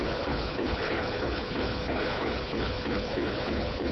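Light, rhythmic footfalls of sneakers on a rug-covered floor, about three steps a second, from quick bouncing footwork.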